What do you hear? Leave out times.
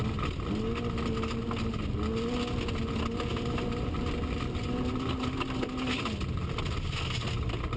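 Mk1 Mini Cooper S's four-cylinder A-series engine driven hard at rally pace, heard inside the cabin.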